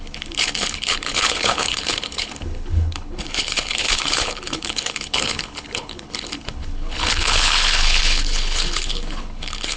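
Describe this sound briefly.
Trading-card pack wrappers being torn open and crinkled by hand, in a series of rustling bursts with brief pauses between them.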